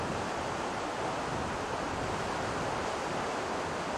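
Steady rush of sea surf mixed with wind on the microphone, with no distinct breaks or other events.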